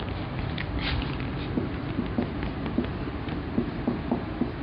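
Marker pen tapping and stroking on a whiteboard as a number and a short word are written. It comes as a quick run of light ticks from about two seconds in, over a steady background hum.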